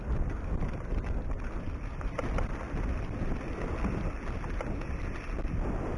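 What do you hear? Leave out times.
Wind buffeting the microphone over the rumble of a mountain bike rolling along a rough dry dirt singletrack, with a few short knocks and rattles from the bike over bumps.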